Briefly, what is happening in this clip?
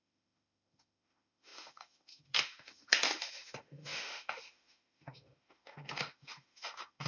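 Upper Deck Credentials hockey card pack wrappers being crinkled and torn open by hand, in irregular bursts of rustling with short pauses between them.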